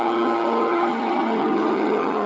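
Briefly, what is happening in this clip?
Civil-defence warning siren sounding its monthly first-Wednesday-of-the-month test, one continuous wail slowly falling in pitch.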